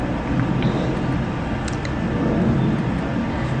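Steady low background rumble, with one faint click about two seconds in.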